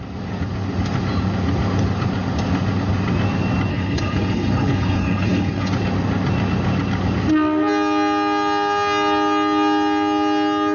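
KAI CC201 diesel locomotive passing close by, its engine and running gear making a loud steady noise with a few sharp clicks from the wheels on the track. About seven seconds in it sounds one long multi-tone horn blast, held for about four seconds before fading out.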